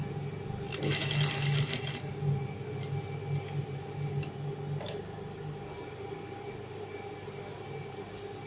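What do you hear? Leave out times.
Industrial sewing machine stitching bias binding onto fabric.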